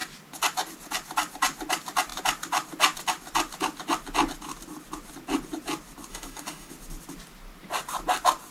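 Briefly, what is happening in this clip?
Wooden stylus scratching the black coating off a scratch-art sheet: runs of rapid, short scraping strokes with brief pauses between them.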